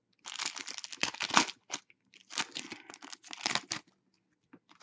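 A foil hockey card pack being torn open and its wrapper crinkled: two spells of dense crackling, each over a second long, then a brief one near the end.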